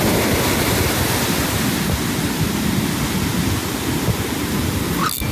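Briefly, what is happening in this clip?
Ocean surf breaking and washing up the beach, with wind buffeting the microphone: a steady rushing noise.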